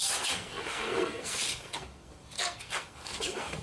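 Car door trim parts being handled and fitted: several short rubbing and scraping noises, the loudest about one and a half seconds in.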